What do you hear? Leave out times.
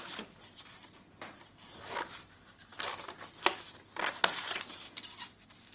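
Scissors snipping through a paper plate, a series of crisp cuts in short runs with brief pauses between them.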